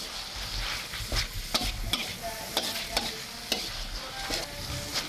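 Metal spatula scraping and knocking against a wok about twice a second as sliced pork and oil palm mushrooms are stir-fried, over a steady sizzle of frying.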